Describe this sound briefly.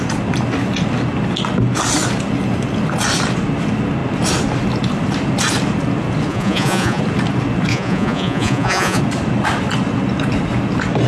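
Close-up eating sounds: wet chewing, lip smacks and slurps as a person bites and chews soft braised eel strips and noodles, in scattered irregular clicks over a steady low hum.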